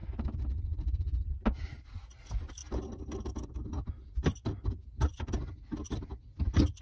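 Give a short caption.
Wrench clinking against the metal supply-line nut and shutoff valve as the faucet's supply line is tightened onto the valve under the sink: a run of irregular sharp metallic clicks and ticks.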